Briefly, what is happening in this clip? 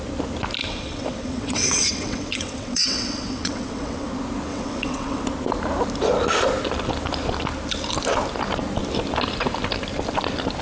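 Close-up wet chewing and mouth clicks of a man eating fried meatball crab, irregular smacks and bites, with a fork tapping and scraping on the ceramic plate.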